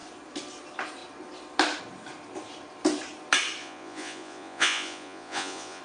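A metal utensil clinking against a metal cooking pan during stirring. There are about ten irregular sharp clinks, each with a brief ring, and the loudest come about one and a half, three and four and a half seconds in.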